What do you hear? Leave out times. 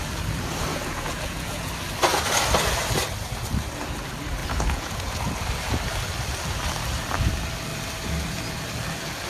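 Jeep Wrangler JK Unlimited Rubicon's engine running as it crawls slowly over uneven dirt ruts, with wind buffeting the microphone.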